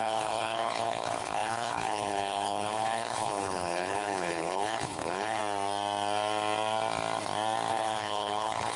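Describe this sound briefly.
Stihl two-stroke chainsaw cutting into a mahogany log.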